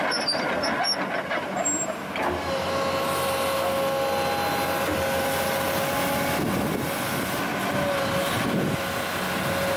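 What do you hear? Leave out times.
2001 Komatsu PC200PU-6LE excavator running.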